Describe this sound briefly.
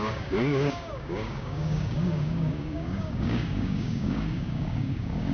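Dirt bike engines running at low revs, their pitch wavering as the throttle is worked.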